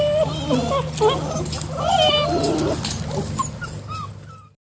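A litter of eight-week-old basset hound puppies whining and whimpering, many short, rising and falling high-pitched cries overlapping one another. The cries fade out about four and a half seconds in.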